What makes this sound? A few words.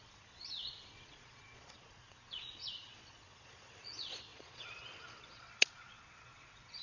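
turkey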